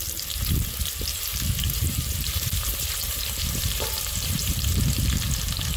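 Chopped onions frying in hot cooking oil, sizzling and crackling steadily, while a wooden spoon stirs them around a metal saucepan.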